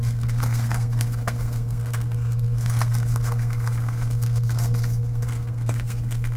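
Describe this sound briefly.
Paper banknotes being handled and counted by hand: a stack of US bills rustling, with quick crisp flicks as notes are leafed through. A steady low hum runs underneath.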